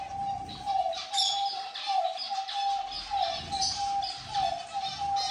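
Aviary birds calling: pigeons or doves cooing in a steady run of short, low notes, about two a second, under many high chirps from small finches and canaries.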